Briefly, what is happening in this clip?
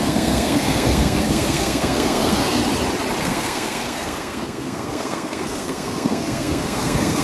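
Water rushing and breaking along the hull of a Mystic 60 sailing ketch under way, mixed with wind.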